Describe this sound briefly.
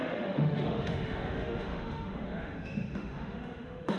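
Badminton rackets hitting shuttlecocks: sharp, scattered hits among players' voices, echoing in a large gym hall.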